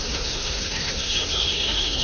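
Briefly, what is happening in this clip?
Batter-coated garlic cloves deep-frying in a wok of hot oil: a steady sizzle and bubbling.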